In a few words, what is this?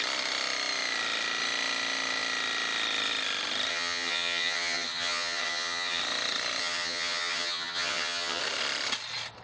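reciprocating saw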